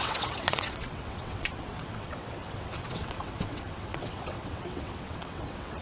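A small bass splashing at the water's surface for about a second and a half as it is reeled in beside the boat, followed by faint scattered clicks.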